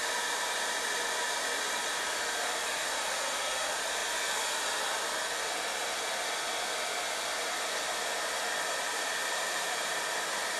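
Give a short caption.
Handheld hair dryer blowing steadily at the canvas, an even rush of air from a running fan motor, drying wet acrylic paint.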